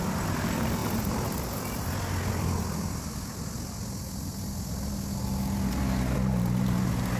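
Road traffic: a motor vehicle's engine hum that grows louder about six seconds in as it passes close by.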